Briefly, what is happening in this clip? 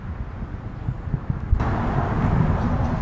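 Outdoor background noise dominated by wind rumbling on the phone's microphone, with a steady hiss.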